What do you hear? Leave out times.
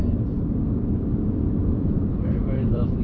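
Alfa Romeo 156 heard from inside its cabin while being driven: a steady low drone of engine and road noise, running smoothly.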